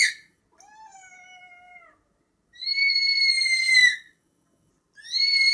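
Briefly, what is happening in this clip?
A cat meowing.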